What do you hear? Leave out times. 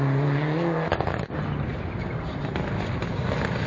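Rally cars taking a bend one after another, engines revving hard with the note climbing and dropping at each gear change and lift, and tyres skidding on loose gravel.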